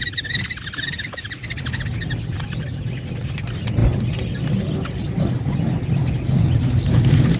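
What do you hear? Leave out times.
Baby budgerigar chicks chirping in short high repeated calls.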